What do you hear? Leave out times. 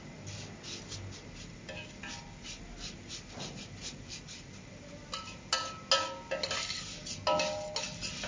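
Metal spoon stirring and scraping vermicelli in a stainless steel pot, with many irregular clicks and scrapes against the pot, over a light sizzle of the noodles toasting in a little vegetable oil as they begin to brown.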